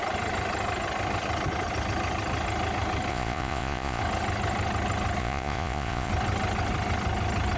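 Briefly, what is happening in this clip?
Mahindra Arjun Novo tractor's diesel engine running steadily under load while it pulls a spring-tine cultivator through the soil.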